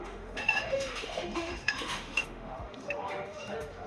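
Table knife and fork clinking and scraping against a plate while cutting food, with several short, sharp clinks.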